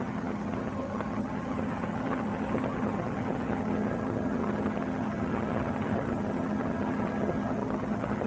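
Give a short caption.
Steady hiss and hum with scattered crackles from an old film soundtrack, with no clear sound event of its own.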